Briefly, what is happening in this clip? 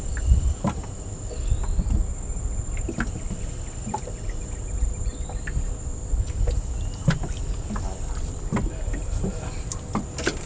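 Low rumble of wind and water lapping around a small boat on a river, with scattered light knocks on the boat and a faint steady high-pitched whine.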